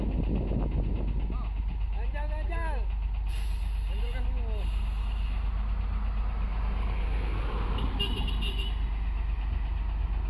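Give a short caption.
Hino tractor-trailer's diesel engine running under load with a steady low drone as the truck crawls slowly uphill hauling a loaded ISO tank trailer.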